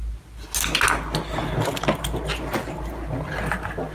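Light clicks and clatter of a circuit board being handled and moved on a wooden workbench, with a sharp cluster of clicks about half a second in and scattered lighter ones after.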